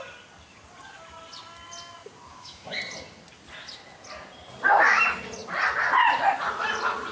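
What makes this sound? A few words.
dog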